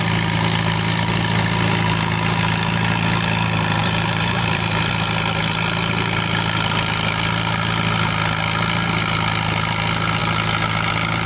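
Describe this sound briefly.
Farm tractor engines idling steadily, with no revving or change in pitch.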